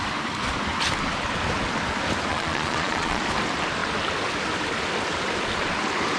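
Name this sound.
stream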